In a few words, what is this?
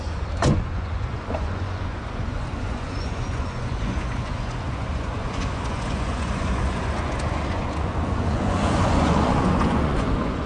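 traffic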